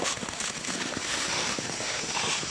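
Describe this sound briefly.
Ice skate blades scraping and crunching on rough outdoor pond ice: an uneven run of short scratchy strokes.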